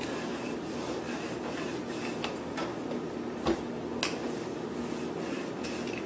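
Wooden rolling pin rolling back and forth over bread dough on a floured wooden counter, a soft repeated rubbing and rustling over a steady room hum, with two light knocks of the pin against the counter about halfway through.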